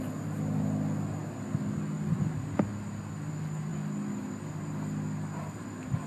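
Steady high-pitched drone of insects, with a low steady hum under it and a few faint clicks.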